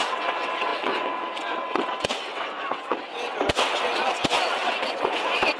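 Aerial fireworks shells bursting in an irregular run of sharp bangs, roughly one or two a second.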